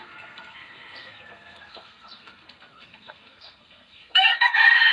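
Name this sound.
rooster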